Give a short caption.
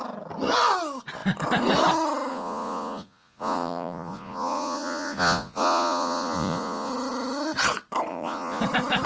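Small curly-haired dog growling in long growls that waver up and down in pitch, broken again and again by short sharp barks: it is guarding a piece of beef jerky.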